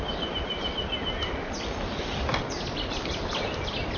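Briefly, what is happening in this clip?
Steady hiss of rain falling on the river and the leaves.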